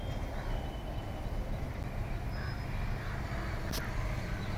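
Wind buffeting the microphone with a low, unsteady rumble, with a few faint bird chirps and a single sharp click about four seconds in.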